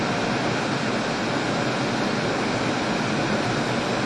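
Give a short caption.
Steady rushing noise of a MiG-29UB jet in flight, airflow and engine noise heard over the cockpit's open intercom microphone. It comes in abruptly and holds at an even level.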